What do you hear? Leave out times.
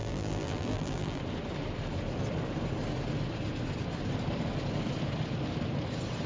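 Automatic tunnel car wash heard from inside the car: water spray and foam pelting the windshield and body over a steady low rumble.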